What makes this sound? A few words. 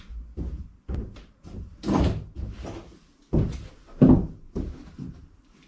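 cordless drill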